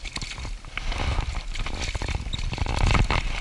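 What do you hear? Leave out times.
Water splashing and sloshing as a hooked trout is brought in by hand at the lake surface. Sharp knocks and rubbing sound close to the microphone.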